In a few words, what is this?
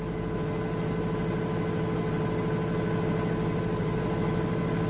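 lathe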